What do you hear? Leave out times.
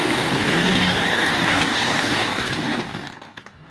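Duck-shaped ground fountain firework spraying sparks: a loud, steady hiss that swells up.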